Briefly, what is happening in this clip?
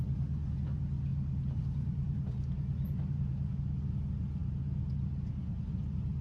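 An engine running steadily at constant speed: a loud, low, even drone that holds the same pitch throughout.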